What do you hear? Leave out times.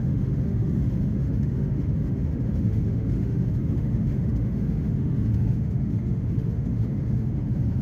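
Boeing 737-900ER's CFM56-7B jet engines running at taxi power, heard from the cabin over the wing as a steady low rumble.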